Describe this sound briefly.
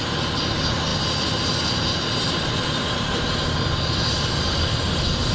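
Idling emergency vehicles' diesel engines, running steadily with a thin high whine over the rumble.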